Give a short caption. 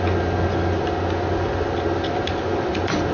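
Hammer blows on the pulley of a seized car air-conditioning compressor: scattered single and paired sharp strikes.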